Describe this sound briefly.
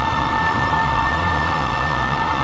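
Steady high-pitched machine whine over a hiss from a powered-up airliner's systems while its elevator is moved.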